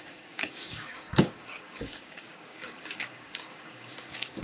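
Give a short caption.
Trading-card packs and cards being handled and opened: an irregular run of sharp clicks and short rustles.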